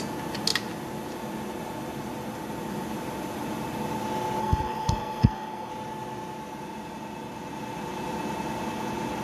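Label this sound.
milling machine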